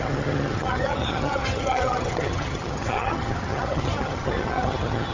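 Indistinct voices talking in short phrases, over a low rumble of street traffic.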